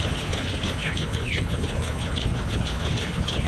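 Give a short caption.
Guinea pig chewing fresh para grass.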